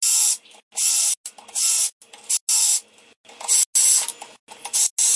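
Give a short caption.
Cordless drill/driver run in many short trigger bursts, on and off, spinning the clutch spring bolts down onto the pressure plate of a motorcycle clutch.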